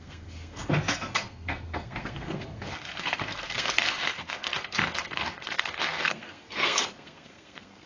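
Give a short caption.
Close-up eating sounds: instant noodles slurped and chewed, with a metal fork clicking and scraping against the pan in sharp knocks throughout.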